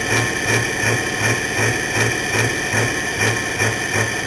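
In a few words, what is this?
tractor engine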